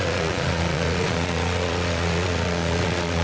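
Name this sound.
tractor engine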